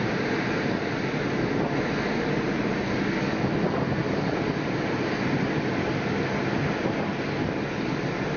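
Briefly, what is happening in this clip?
Steady rush of wind on the microphone and sea wash from a passenger ferry under way, over a low steady drone from the ship's engines.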